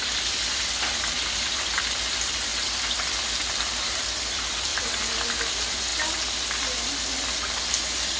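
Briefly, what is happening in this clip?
Chicken pieces deep-frying in hot oil in a cast-iron pot: a steady, rain-like sizzle with scattered small crackles as more floured pieces go into the oil.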